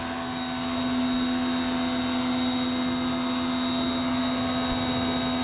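Hyundai 1400-watt, 105-bar electric pressure washer running steadily under load as it sprays. The motor and pump hold a constant humming pitch with a thin high whine on top, and the water jet hisses from the spray gun.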